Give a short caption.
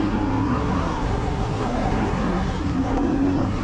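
Porsche 911 IROC replica's air-cooled flat-six racing engine heard from inside the car under hard driving. The engine pitch rises under acceleration and drops on lifts and gear changes, over and over.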